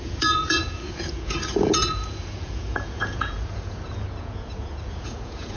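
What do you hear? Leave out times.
Potatoes and carrots frying in oil in a pot.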